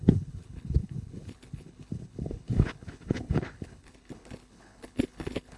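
Microphone handling noise: a run of low thumps and rubbing as the microphone is adjusted, lasting about four seconds, then only a faint steady hum.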